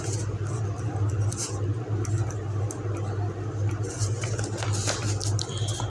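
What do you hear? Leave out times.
Ballpoint pen scratching and ticking on lined notebook paper as words are written and lines drawn, over a steady low hum.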